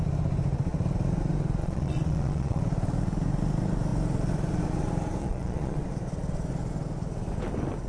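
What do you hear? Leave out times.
Triumph Speed 400's single-cylinder engine running steadily while the bike is ridden along the road, with a low, unbroken engine note.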